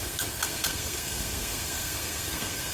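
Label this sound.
clicks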